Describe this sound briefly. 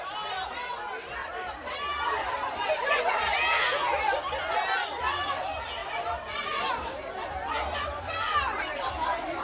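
Several people talking over one another, voices raised.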